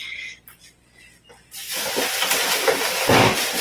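Plastic bags rustling and being handled in a refrigerator's bottom drawer as bagged fish is pulled out, starting about two seconds in, with one sharp knock near the end.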